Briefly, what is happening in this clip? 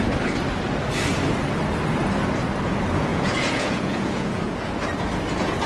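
Heavy diesel trucks hauling container trailers go past with engines running and trailer frames rattling and clanking, a continuous mix of traffic noise with engine pitch rising and falling now and then.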